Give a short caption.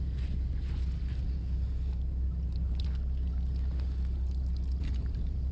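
A fishing boat's engine running steadily, a low drone, with a few light sharp clicks over it.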